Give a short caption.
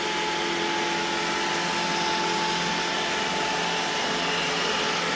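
iRobot Roomba e5 robot vacuum starting its cleaning run: after a brief quiet moment.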